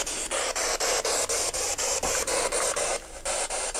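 Radio static hissing from a handheld spirit-box radio, chopped into even pulses several times a second as it sweeps.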